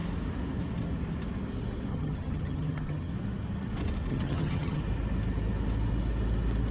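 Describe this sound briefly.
Truck engine and road rumble heard from inside the cab while driving along a dual carriageway, swelling and easing slowly with speed.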